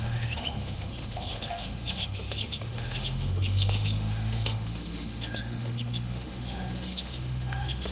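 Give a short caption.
Ducklings peeping continuously in rapid, high-pitched chirps.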